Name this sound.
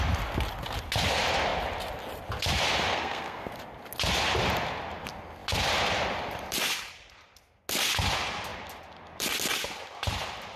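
rifle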